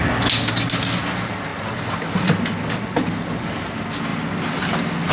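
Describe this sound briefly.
Hard white plastic toilet-fitting parts being handled and pulled apart, giving a few light clicks and knocks.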